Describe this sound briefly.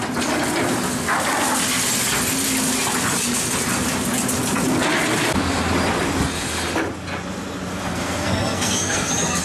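Crawler excavators, one a Hyundai, demolishing damaged buildings: engines running under a continuous clatter and crash of falling concrete, metal and debris.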